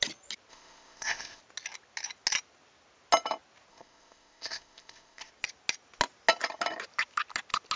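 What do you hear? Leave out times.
Eggs cracked open over a bowl, with a few scattered sharp taps and clicks.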